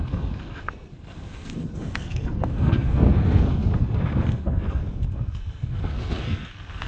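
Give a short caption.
Wind buffeting the microphone of a camera carried by a downhill skier, with the hiss of skis sliding and turning through soft snow.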